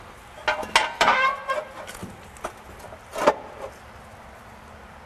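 Metal parts clinking and knocking as a flywheel is set onto the crankshaft and its bolts are started by hand, with a brief metallic ring about half a second in and one sharp clank a little past halfway.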